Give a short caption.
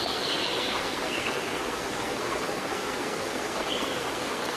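Running stream.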